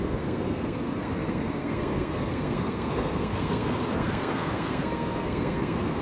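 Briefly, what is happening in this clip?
Ocean surf breaking and washing up a shallow sandy beach in a steady rush, with wind buffeting the microphone.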